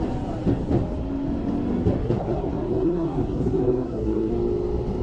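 Keio 8000 series train's Hitachi hybrid-SiC VVVF inverter and traction motors whining as it accelerates, heard inside the car: several tones rising slowly in pitch over a low rumble, with a few sharp clacks of the wheels over rail joints.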